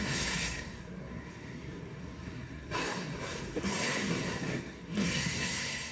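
Freight train's covered hopper cars rolling past close by: steady rumble and rattle of wheels on the rail, swelling and easing as each car goes by. The last car clears near the end.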